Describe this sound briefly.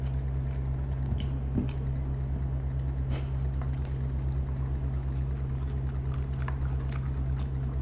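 Close-miked chewing and biting of soft-bun burgers, with small wet mouth clicks scattered throughout, over a steady low hum.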